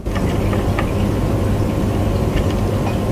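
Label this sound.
room ambience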